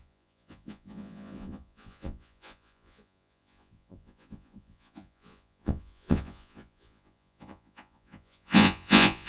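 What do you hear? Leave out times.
A power drill-driver driving screws through a plywood cabinet into the van's plywood-lined wall.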